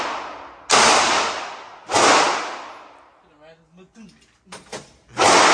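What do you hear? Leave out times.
Taurus pistol firing in an indoor range lane.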